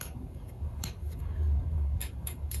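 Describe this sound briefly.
Small metal nippers snipping plastic toy pieces off a moulded plastic runner.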